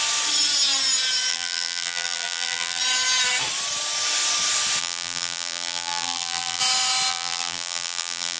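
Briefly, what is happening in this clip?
Electric angle grinder cutting and grinding the steel blade of an old meat axe. The motor's whine dips in pitch again and again as the disc is pressed into the metal, over the scraping hiss of the disc on steel.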